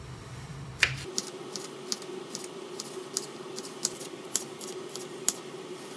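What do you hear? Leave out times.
Kitchen knife slicing garlic cloves on a wooden cutting board.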